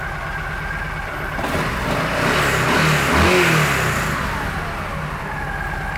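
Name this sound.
motorcycle engine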